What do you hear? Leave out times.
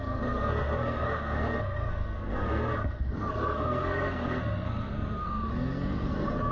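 CF Terralander 800 quad's engine running under way on a dirt track, heard from the rider's seat, its pitch rising and falling again and again as the throttle is opened and eased.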